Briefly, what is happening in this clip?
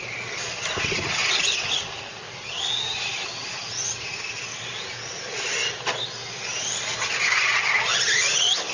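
Radio-controlled on-road cars running laps on a smooth concrete track: their motors whine up in pitch again and again as they accelerate out of the corners, with tyres squealing on the concrete.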